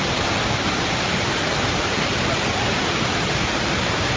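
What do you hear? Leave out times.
Steady rush of flowing water.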